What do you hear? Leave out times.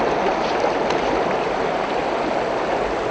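Shallow river water running over stones and cobbles at the edge of the stream: a steady wash of flowing water.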